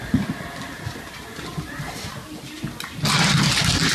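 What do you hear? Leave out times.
A pug and a Tonkinese cat tussling, with two loud, noisy bursts of dog sounds from the pug.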